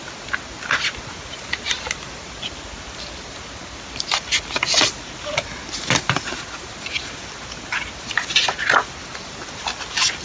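Scattered clicks and clacks of a plastic CD jewel case being opened and handled, with brief rustles of paper inserts being slid out.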